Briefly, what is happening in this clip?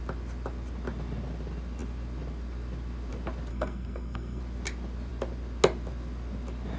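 Scattered small clicks and ticks of a precision screwdriver turning tiny screws into the metal bracket of an iPhone 6s display assembly.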